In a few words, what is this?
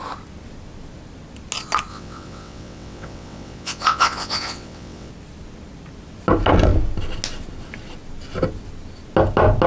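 lighter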